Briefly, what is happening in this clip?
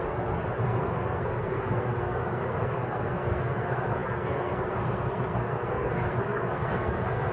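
Heavy diesel machinery, a material handler's engine among it, running steadily as a low hum with a faint constant tone, and a few faint knocks along the way.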